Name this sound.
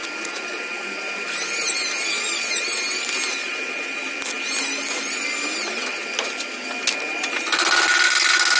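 power drill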